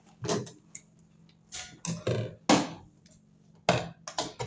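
Butterfly sewing machine stitching a seam in short stop-start runs, its mechanism clicking and clacking a few strokes at a time with brief pauses between.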